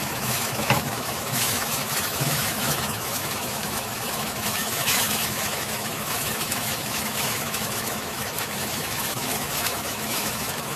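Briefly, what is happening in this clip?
Toon-leaf pancakes frying in oil in a nonstick pan: a steady sizzling hiss.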